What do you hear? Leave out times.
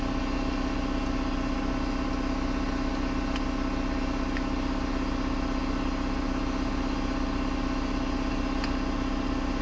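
Shop air compressor running steadily, a constant drone with a strong low tone.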